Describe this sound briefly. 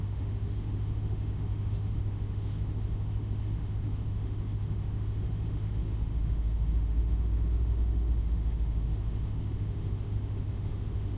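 AE86 Trueno's swapped-in five-valve 4A-GE engine idling in traffic, heard inside the cabin as a steady low hum.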